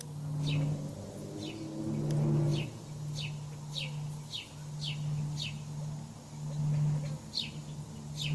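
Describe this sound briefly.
Birds chirping.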